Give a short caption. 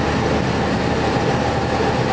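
Cabin noise of a LiAZ-4292 city bus under way: a steady engine drone and road rumble.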